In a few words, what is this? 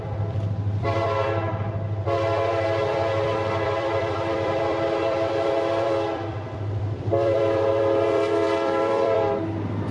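freight train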